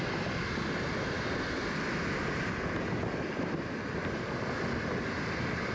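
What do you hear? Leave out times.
Large ground fountain firework, a 'volcano' rated for a 6-metre spark column, burning with a steady dense hiss and rush of sparks, broken by occasional sharp cracks.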